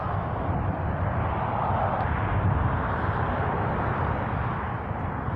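A vehicle passing. Its engine and tyre noise swell to a peak about two seconds in and then slowly fade, over a steady low rumble.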